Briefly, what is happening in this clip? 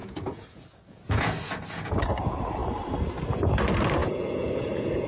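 Propane camp stove being lit: a few clicks at the knob.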